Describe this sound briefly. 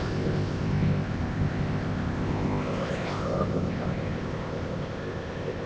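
Road traffic passing close by.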